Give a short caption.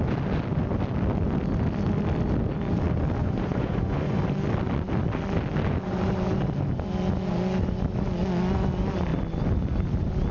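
DJI Phantom 2 quadcopter's motors and propellers humming in flight, heard close up from the camera mounted on the drone.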